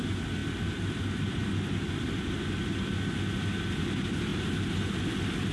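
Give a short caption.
John Deere X9 1100 combine harvester working at full load in canola: a steady diesel-engine drone mixed with the rush of its threshing machinery, growing gradually louder.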